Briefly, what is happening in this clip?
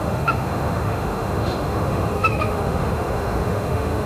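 River ambience.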